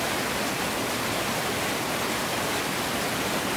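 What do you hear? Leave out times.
Rushing water of a small rocky stream spilling over a low cascade, a steady hiss.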